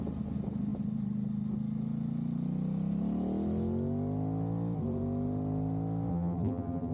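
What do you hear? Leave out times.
Aprilia RS660's parallel-twin engine through a Mivv Delta Race exhaust while riding.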